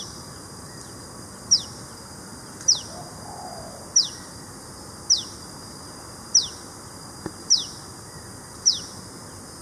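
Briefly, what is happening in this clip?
Common tailorbird calling.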